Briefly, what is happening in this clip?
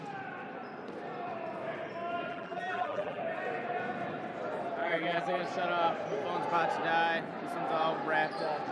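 Dodgeball play in a large hall.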